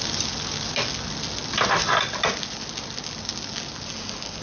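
Skewered dango sizzling steadily in a rectangular frying pan as they brown, with a few light clicks of wooden chopsticks between one and two and a half seconds in.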